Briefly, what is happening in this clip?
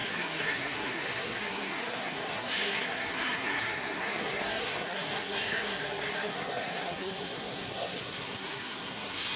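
Automatic TIG seam welding machine running during a weld.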